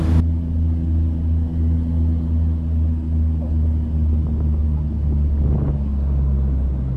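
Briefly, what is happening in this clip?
Propeller plane's engines droning steadily as it lands.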